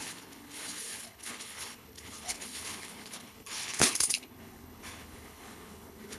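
Plastic wrapping on packaged suit fabric crinkling and rustling as the packs are handled, with one brief, much louder burst of crinkling about four seconds in.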